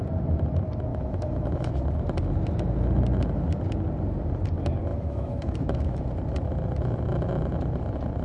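2002 MCI D4000 coach's Detroit Diesel Series 60 engine running with the bus under way, heard from the back seat inside the cabin: a steady diesel rumble with a whine that slowly falls in pitch over the first six seconds, and frequent small clicks and rattles.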